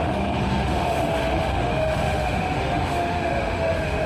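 Metro train heard from on board as it runs alongside a station platform: a steady running rumble with a motor whine that falls slowly in pitch as the train slows.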